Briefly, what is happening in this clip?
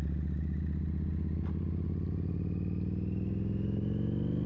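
Harley-Davidson V-Rod Muscle's liquid-cooled V-twin running through Vance & Hines slip-on mufflers with the catalytic converters removed.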